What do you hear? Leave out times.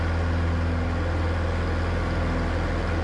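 Single-engine light aircraft's engine and propeller heard inside the cabin: a loud, steady drone with a strong low hum.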